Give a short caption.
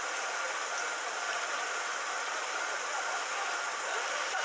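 Steady street noise at a closed railway level crossing: idling engines and traffic, a steady high tone, and scattered voices of people waiting.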